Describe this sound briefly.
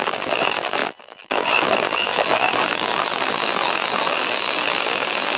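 WLToys 144001 RC buggy's electric motor and drivetrain whining at speed under loud rushing noise of tyres and wind, picked up by a camera mounted on the car.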